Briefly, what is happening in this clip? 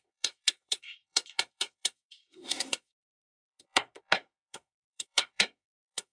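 Small magnetic metal balls snapping together in sharp clicks, irregularly spaced, as rows of them are pressed into place on a flat slab.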